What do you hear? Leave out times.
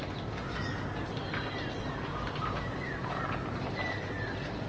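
Oil sizzling and crackling as chicken pieces deep-fry in a brass kadai.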